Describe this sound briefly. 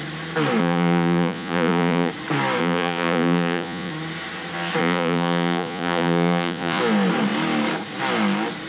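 Sterwins 2500 W electric garden shredder with a knife disc, running free with a high whine.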